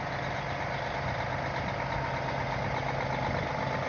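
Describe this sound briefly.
2006 Peterbilt 379 semi truck idling steadily.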